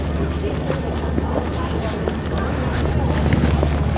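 Outdoor ambience of faint distant voices over a steady low rumble, with a few scattered sharp clicks.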